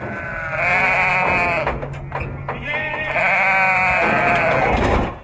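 Sheep bleating: two long, quavering bleats, followed by a sharp knock about four and a half seconds in, after which the sound cuts off suddenly.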